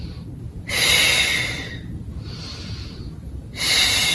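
A woman breathing hard with the effort of an abdominal exercise. There are two strong exhales, one about half a second in and one near the end, each about a second long, with softer inhales between them.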